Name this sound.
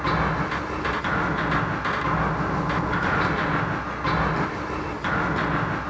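soundtrack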